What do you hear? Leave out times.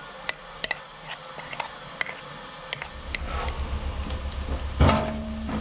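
Chopped onions and chunks of fat sizzling in oil in a large aluminium pot, with a metal utensil stirring and scraping against the pot in several bursts of clatter.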